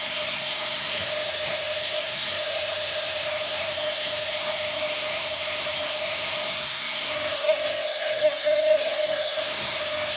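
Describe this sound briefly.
Vacuum cleaner running steadily: a constant motor whine over a rush of air.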